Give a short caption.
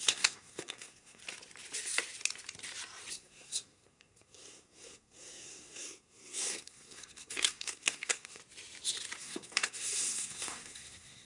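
Double-sided tape being pulled off and torn, with paper handled as the tape is pressed onto the tabs of a paper model.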